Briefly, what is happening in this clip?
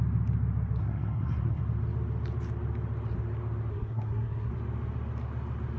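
2008 BMW M6's V10 engine idling through its quad-tailpipe exhaust, a steady low rumble at an even pitch.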